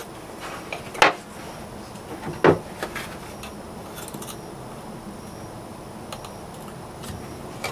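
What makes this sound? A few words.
quenching hiss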